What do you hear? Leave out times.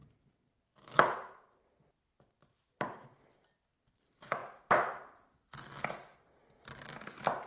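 Knife chopping a red onion on a wooden cutting board.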